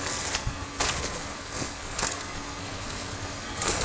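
Steady rustling noise with a few sharper crackles from a foil helium balloon being handled close to the microphone while its valve is being pulled open.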